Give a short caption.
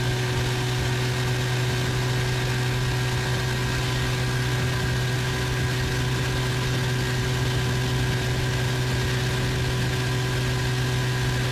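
A boat's outboard motor running under way at a steady cruising speed.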